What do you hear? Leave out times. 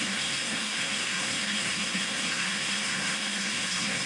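Electric food processor motor running steadily under load, its mixing attachment working minced meat, onion and bread into sausage meat.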